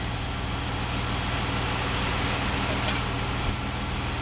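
Engine of a truck-mounted knuckle-boom crane running at a steady speed, a low even hum, with a couple of faint clicks.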